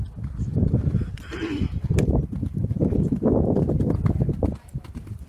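Horse cantering on sand arena footing, its hoofbeats coming as a rapid run of dull low thuds that grow denser and louder in the middle, then drop away a little before the end.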